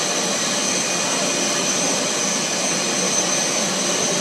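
Bubble film (bubble wrap) making machine running: a steady, even machine noise with a constant high whine over it.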